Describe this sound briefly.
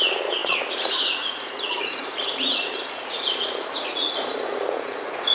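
Spring birdsong from several birds.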